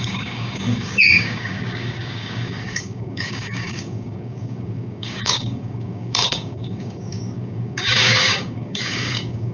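Handling sounds of a cordless drill fitted with a hole saw bit: scattered sharp metallic clicks and clinks, the loudest about half a second in, then a couple of short rustling stretches near the end.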